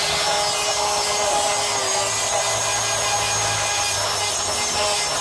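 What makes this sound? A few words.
die grinder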